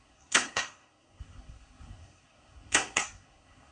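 Two arrow shots from a Mathews compound bow with field-tip arrows. Each shot is a sharp snap of the bowstring on release, followed about a quarter second later by a second crack as the arrow hits the target.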